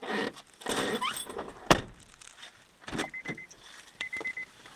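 Handling noises at a car's open rear door as an insulated delivery bag is put onto the back seat, with one sharp thunk about one and a half seconds in. Later, short high beeps sound three times.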